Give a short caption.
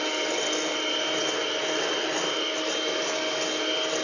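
Electric hand mixer with a whisk attachment running at a steady speed with an even motor whine, whipping egg whites in a stainless steel bowl almost to soft peaks.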